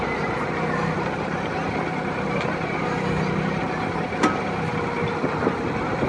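Kioti compact tractor's diesel engine running steadily while its KB2375 backhoe's boom and bucket are moved on the hydraulics, with one sharp click a little past the middle.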